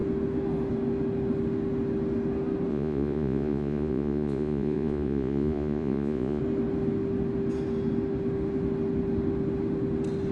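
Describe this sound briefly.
Steady machinery drone with a constant hum in a steel cargo hold, broken by a few metal clanks as workers climb onto a clamshell grab bucket.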